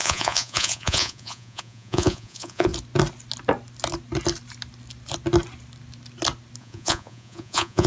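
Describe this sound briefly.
Slime being squished and stretched by hand, making irregular sticky clicks and pops.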